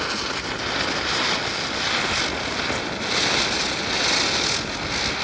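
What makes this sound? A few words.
ground spinner firework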